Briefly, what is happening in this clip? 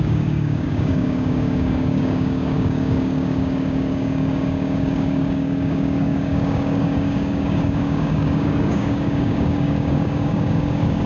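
Kawasaki Ninja 400's parallel-twin engine running at steady highway cruising revs, with wind and road noise.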